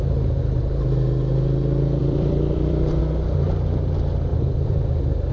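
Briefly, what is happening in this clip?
Motorcycle engine running while riding, its note rising several times as it pulls away, under a heavy low rumble of wind on the helmet-mounted microphone.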